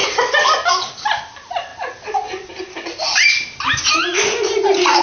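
Young children laughing and squealing in play, with several high-pitched wavering squeals partway through.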